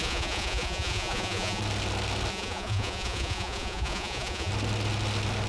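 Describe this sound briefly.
Car driving on wet roads, heard from inside the cabin: a steady low engine hum and tyre noise under the hiss of rain on the windshield.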